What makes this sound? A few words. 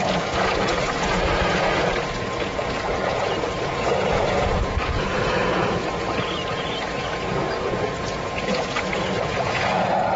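elephant in water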